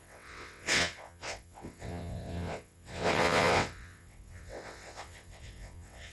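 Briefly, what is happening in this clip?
Scattered handling noises of sewing-machine parts: a few sharp clicks and taps from the metal bobbin case, bobbin and plastic machine parts being set down and fitted.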